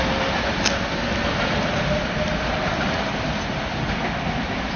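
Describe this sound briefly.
Double-deck electric regional train pulling away along the platform, its rumble and a faint whine that slowly drops in pitch fading steadily as it recedes.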